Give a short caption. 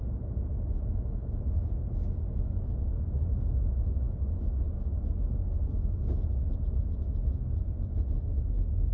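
Car driving on a narrow paved road, heard from inside the cabin: a steady low rumble of engine and tyre noise, with a few faint ticks.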